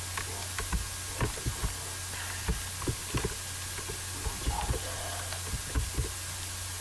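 Irregular soft clicks and taps of computer keys being pressed, over a steady low electrical hum.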